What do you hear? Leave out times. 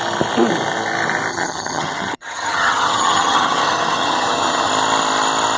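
Firestone 12-volt portable tire compressor running steadily with a mechanical buzz while it pumps air into a car tire.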